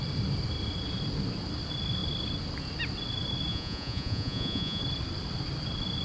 Santuario, Antioquia, Colombia - Natural soundscape Santuario
Field recording captured on the rural areas of Santuario, Antioquia, Colombia.
10:00 pm night, clear sky
Zoom H2n inner microphones in XY mode.
Recorder at ground level.
9 September 2013